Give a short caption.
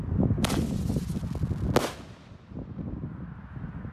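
Airbomb single-shot fireworks going off.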